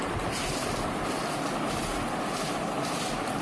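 A steady, even rushing noise with no distinct events: background room noise.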